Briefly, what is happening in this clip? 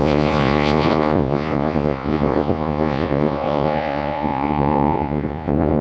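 Suzuki Hayabusa inline-four motorcycle engine in a small sports-prototype race car, running hard at high revs as the car accelerates away.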